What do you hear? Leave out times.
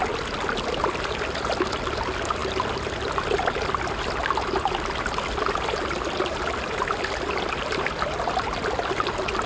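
Water trickling at a medium rate, a steady stream of small splashes and bubbling.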